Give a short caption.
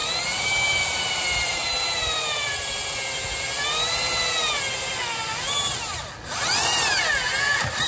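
Corded Ryobi electric drill boring a small pilot hole through steel.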